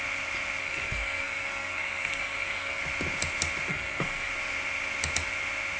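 A few scattered soft clicks and low thumps, some in quick pairs around the middle, over a steady electrical hum and room tone.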